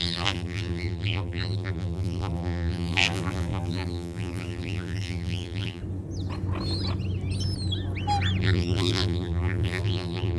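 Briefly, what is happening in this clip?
Waterbirds calling: a dense run of short, rising-and-falling calls one after another, over a steady low hum.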